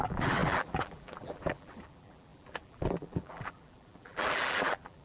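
Cordless drill boring into wooden boards: a burst of drilling that stops under a second in, a few knocks and clicks, then another short burst of drilling near the end.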